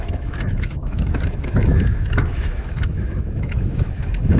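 Mountain bike rolling over a dry dirt trail: tyre noise with frequent clicks and rattles from the bike over the rough ground, and wind rumbling on the microphone.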